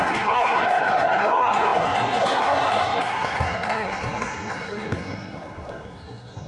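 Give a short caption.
A basketball being dribbled on a hardwood court in a large, echoing gym, with short squeaks and players' voices shouting.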